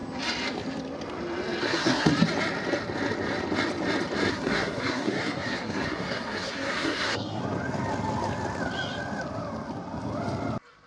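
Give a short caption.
Electric motors and gearboxes of scale RC rock crawlers whining, the pitch rising and falling with the throttle as they crawl over rock, with occasional sharp knocks.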